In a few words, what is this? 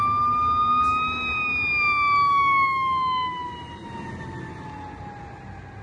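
fire truck siren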